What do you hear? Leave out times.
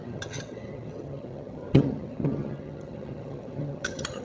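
A steel spoon scraping and tapping a small steel bowl to empty yogurt onto meat in a glass bowl: clusters of quick metallic clinks.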